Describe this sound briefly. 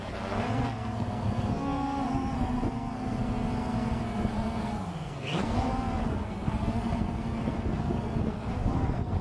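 Quadcopter drone's electric motors and propellers whining loudly, heard through the camera on the drone itself.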